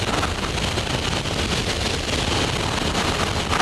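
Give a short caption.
Avid light aircraft in flight, heard as a loud rush of airflow buffeting the wing-mounted camera's microphone.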